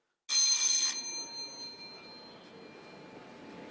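A bell rung once, briefly, about half a second in, then ringing on and slowly fading. It is the theatre bell signalling the start of the play.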